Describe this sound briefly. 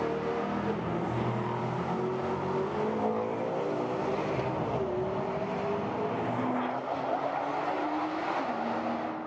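Several sports car engines revving and accelerating together, their pitch climbing and dropping again and again.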